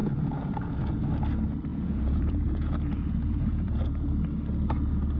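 Small boat's motor idling: a steady low rumble and hum that swells slightly about one and a half seconds in, with wind on the microphone and a few faint clicks.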